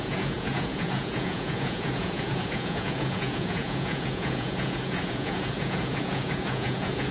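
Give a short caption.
Motorised treadmill running at speed, its motor and belt giving a steady hiss and hum, with a runner's quick, even footfalls thudding on the belt.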